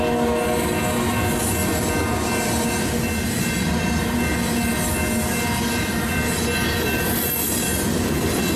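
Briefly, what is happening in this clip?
Union Pacific diesel freight locomotive's horn sounding several blasts at a grade crossing.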